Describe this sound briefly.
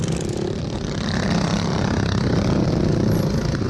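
Small mini bike engines running hard under throttle in a pack, heard from on board one of the bikes. The engine note rises and falls through the turns.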